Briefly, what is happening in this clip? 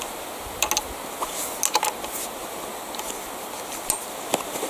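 Metallic clicks of a Remington Rolling Block .50-70 military rifle's action being worked by hand.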